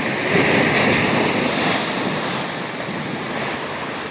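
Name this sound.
sea waves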